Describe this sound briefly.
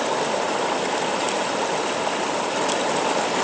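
Running creek water: a steady, even rush with no rhythm.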